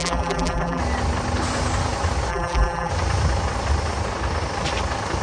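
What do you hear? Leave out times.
Idling buses.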